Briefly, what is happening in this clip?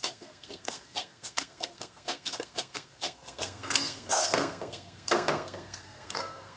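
Metal spatula scraping and clinking against a metal kadai as cooked rice is stirred and mixed into sautéed shredded cabbage.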